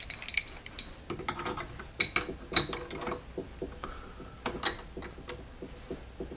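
Steel wrenches clicking and clinking against the nut on top of a milling machine's power drawbar as it is tightened half a turn, with three sharp, ringing metal clinks among the softer clicks.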